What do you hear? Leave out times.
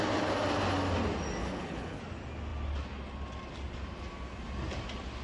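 2011 Autocar garbage truck with an Amrep body, its diesel engine running steadily with a thin steady whine.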